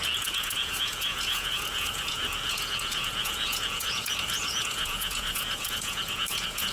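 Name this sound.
frogs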